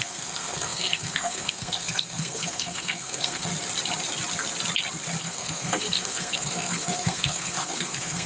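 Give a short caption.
Water rushing and splashing steadily, with many small crackling splashes. A steady high-pitched hiss runs over it.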